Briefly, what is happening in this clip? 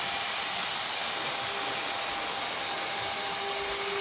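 CNC router spindle running at speed while its small carving bit cuts into a wood panel: a steady high whine over a continuous hiss.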